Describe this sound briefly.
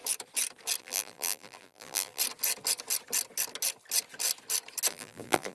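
Hand socket ratchet turning a bolt on the van's front-end support, its pawl clicking in quick repeated runs as the handle is swung back and forth.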